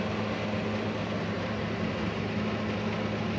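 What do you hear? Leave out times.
A steady low mechanical hum over a constant hiss, unchanging throughout.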